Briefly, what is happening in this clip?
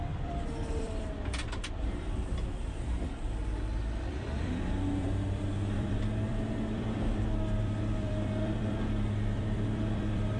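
Caterpillar 120K motor grader's diesel engine running while the machine grades, heard from inside the cab.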